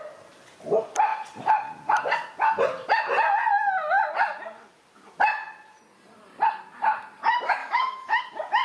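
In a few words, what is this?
dog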